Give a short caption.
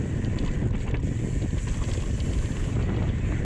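Wind buffeting the microphone of a mountain bike riding down a dirt-and-gravel trail. Under it, the tyres crunch over loose stones and the bike rattles, with many small ticks and clicks.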